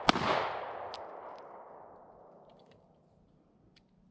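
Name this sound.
pistol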